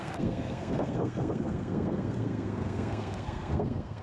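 ATV engine running steadily.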